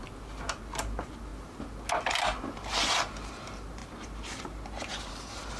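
Handling noises at a workbench: a few light clicks, then two short scraping, rustling noises about two and three seconds in, followed by faint small clicks.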